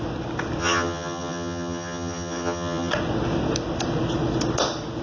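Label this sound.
camera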